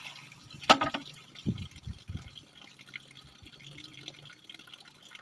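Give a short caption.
Bamboo water knocker (pancurendang).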